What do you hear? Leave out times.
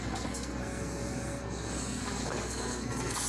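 Hydraulic excavator's diesel engine running steadily.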